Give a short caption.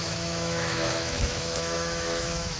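EGO cordless electric string trimmer running at speed, a steady motor-and-line whine whose pitch dips briefly as it bites into grass, with occasional sharp ticks.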